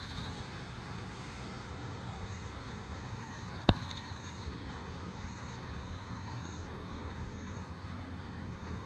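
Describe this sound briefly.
Outdoor dusk ambience by the water: a steady low hum of distant city traffic with insects chirping in short high-pitched runs.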